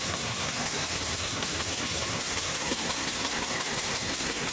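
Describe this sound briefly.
A Coleman go-kart's small gas engine runs steadily at idle with a fast, even firing beat, on choke after a cold start with starter fluid.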